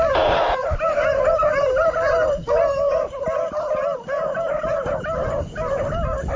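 A pack of beagles baying together, overlapping howls that waver up and down in pitch and go on without a break: the hounds giving voice as they run a rabbit's scent trail.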